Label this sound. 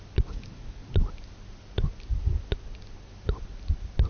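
clicking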